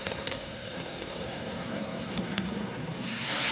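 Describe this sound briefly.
Microace N-gauge Kintetsu 23000 series Ise-Shima Liner model train running on its track, its wheels clicking and rattling and growing louder as it approaches.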